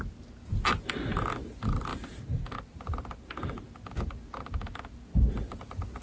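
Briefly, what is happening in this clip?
Spektrum NX8 radio transmitter's scroll roller clicking as it is thumbed through a long menu list: a run of faint, irregular clicks.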